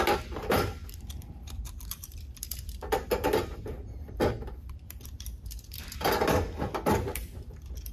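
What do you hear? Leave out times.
Cleco fasteners being pulled from an aluminium rudder skin with Cleco pliers, and sheet aluminium being handled.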